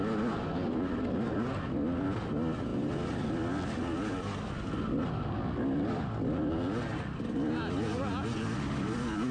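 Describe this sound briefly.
Dirt bike engine heard from the bike itself under hard throttle in an off-road race, its pitch constantly rising and falling as the rider accelerates and backs off.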